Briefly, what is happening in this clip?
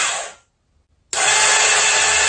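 Rebuilt starter motor from a 1986 Honda FourTrax 350 ATV, clamped in a vise and powered straight from a battery, spinning freely with a steady whine: this is the bench test after the rebuild. It runs in three bursts.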